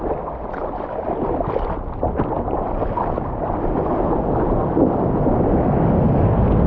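Muffled underwater wash of a breaking wave as the surfer ducks under it with the camera. After that comes water sloshing and splashing right against the camera once it is back at the surface.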